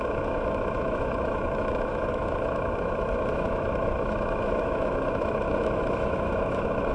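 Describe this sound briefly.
Freshly overhauled motorcycle engine running steadily at cruising speed on a long test run, with one steady strong note over the hum of road and wind noise, echoing inside a road tunnel.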